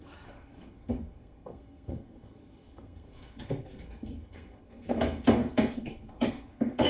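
Things being moved about in a fridge: scattered knocks and clicks, then a quick run of louder knocks and clatter from about five seconds in, with a short squeak near the end.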